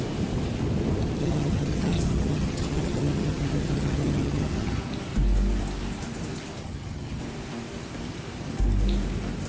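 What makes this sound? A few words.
thunderstorm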